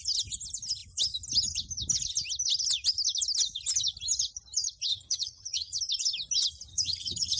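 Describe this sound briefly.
Dense, continuous chirping and twittering of a flock of many saffron finches calling together, the calls overlapping without pause. A low rumble comes and goes underneath.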